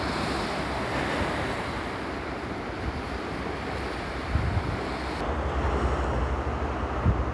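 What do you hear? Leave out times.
Small sea waves breaking and washing up on a sandy shore, with wind buffeting the microphone as a low rumble.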